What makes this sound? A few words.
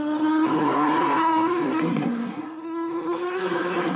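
sports car engine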